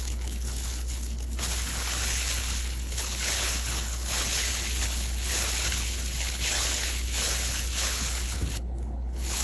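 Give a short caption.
Disposable plastic food-prep glove crinkling and rustling as the hands press lettuce onto rice and roll a seaweed-wrapped kimbap on a plastic cutting board, over a steady low hum.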